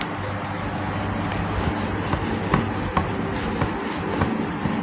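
A whiteboard duster rubbing marker off a whiteboard, faint, with a few light taps and clicks, the sharpest just before the end.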